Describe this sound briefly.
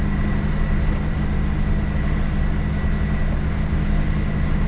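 Mercedes-Benz city bus driving, heard from the driver's cab: steady engine hum and road noise, with a faint high steady whine.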